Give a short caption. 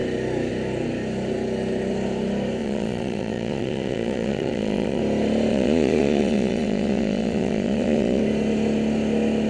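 ATV (quad) engine running while riding a dirt trail, its pitch rising and falling with the throttle.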